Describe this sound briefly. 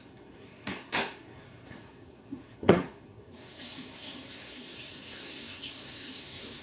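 A few knocks and clatters of things being handled.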